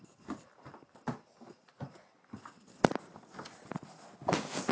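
Footsteps walking across an indoor floor, about one step every two-thirds of a second, with a sharper knock about two and a half seconds in and a denser clattering, rustling stretch near the end.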